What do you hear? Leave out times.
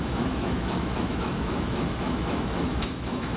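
Diesel-hauled passenger train moving slowly at a station platform: a steady low rumble with scattered metallic clanks and a few brief high squeals.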